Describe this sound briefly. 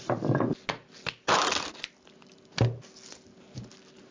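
Close-up food-preparation sounds.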